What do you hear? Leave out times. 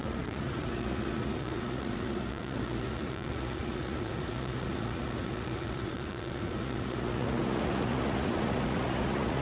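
Motor and propeller of a large radio-controlled airplane running steadily, heard from close by on the wing with wind rushing over the microphone.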